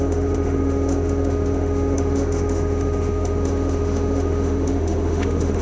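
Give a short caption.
An engine idling steadily.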